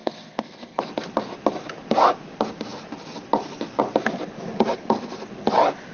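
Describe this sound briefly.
Stylus writing on a tablet: irregular quick taps and clicks with a few short scratching strokes.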